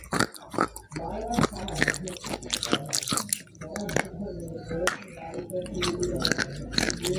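Close-miked biting and chewing of a crumbly white food, with many sharp crunchy clicks. A pitched, voice-like sound runs under the chewing for stretches of a few seconds.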